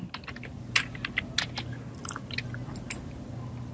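Computer keyboard keys clicking, irregular scattered keystrokes over a low steady hum.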